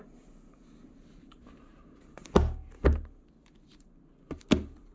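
Books being set down on a tabletop: two heavy thuds about half a second apart, followed about a second later by two lighter knocks.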